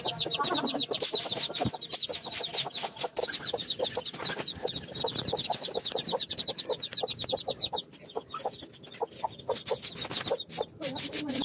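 Hen clucking in a steady run of short, low clucks, with a chick's high, rapid cheeping over it that stops about eight seconds in.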